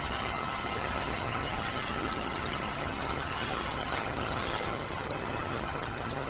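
Gasoline pouring steadily from a fuel can into a machine's fuel tank as it is being filled up.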